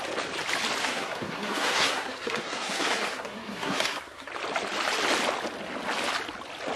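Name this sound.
water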